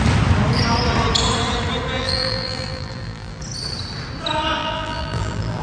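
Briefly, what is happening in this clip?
A basketball bouncing and being dribbled on a wooden gym floor in an echoing sports hall, repeated knocks throughout. Players' voices call out over the play.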